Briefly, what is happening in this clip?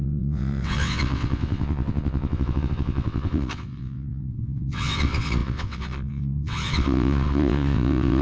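Dirt bike engine running, mostly at a low idle.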